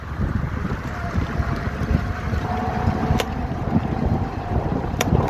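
Wind buffeting the microphone and bicycle tyres rolling on an asphalt path, a steady rumbling noise, with two sharp clicks in the middle of it.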